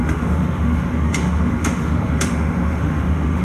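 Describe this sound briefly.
Steady low hum of a kitchen range hood extractor fan running, with scattered light clicks of a wooden spatula against a frying pan as pasta is stirred.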